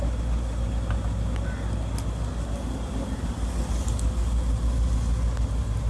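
Steady low engine rumble runs throughout, with a few faint light clicks and knocks.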